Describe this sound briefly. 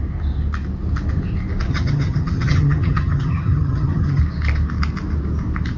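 Dried crushed chili flakes shaken from a jar into a plastic tub, falling as sparse, faint light ticks over a steady low hum.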